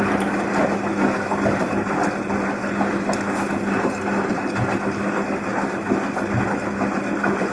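Daewoo DWD-FT1013 front-loading washing machine running an Eco 60°C drum-clean cycle: the drum motor hums steadily while water sloshes in the turning drum.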